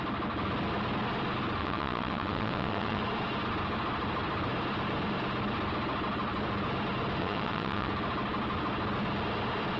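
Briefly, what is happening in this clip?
Chevrolet Corvair air-cooled flat-six engine running loudly and steadily, hammering and not firing on all six cylinders.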